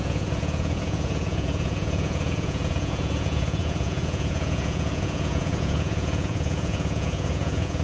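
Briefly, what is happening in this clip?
An air compressor runs steadily, supplying a paint spray gun. It makes a constant mechanical drone with a low hum.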